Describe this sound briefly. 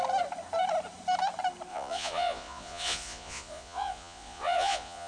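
A flock of tundra swans calling, with many short calls overlapping at once.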